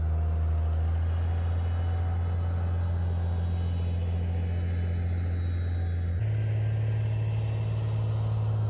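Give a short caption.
International Farmall 756 tractor engine running steadily under load while pushing deep snow.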